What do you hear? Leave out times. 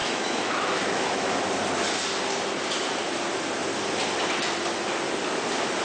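Steady hiss and running noise of LED die-bonding machines and the room's air, with scattered clicks from the machines.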